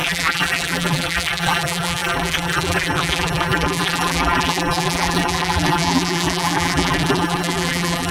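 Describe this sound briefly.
Trapped tilapia thrashing and splashing in shallow water inside a mesh net trap as it is hauled in, with water trickling and pouring through the mesh.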